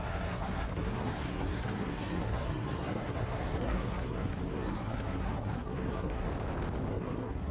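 Wind buffeting the microphone while riding a Yamaha R15 V3 sport bike at about 60 to 75 km/h: a dense, steady rushing noise with the bike's engine lost under it.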